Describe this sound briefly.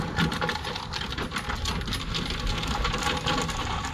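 Walk-behind drop spreader rolling over bare soil, its wheels and mechanism rattling with rapid, irregular clicking.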